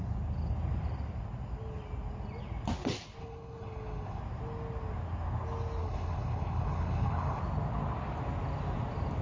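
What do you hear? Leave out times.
Arrows from a compound bow striking a fabric-covered archery target bag right by the microphone.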